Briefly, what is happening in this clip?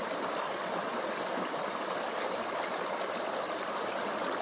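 Stream water flowing and babbling over rocks, a steady, unbroken rush.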